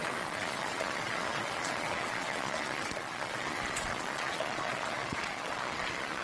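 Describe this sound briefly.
Heavy rain pouring down steadily, with a few sharper taps of drops striking something nearby.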